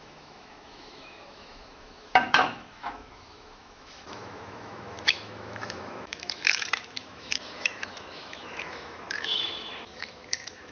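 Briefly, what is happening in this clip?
Eggs being cracked one after another into a glass baking dish: a run of short, sharp shell cracks and taps.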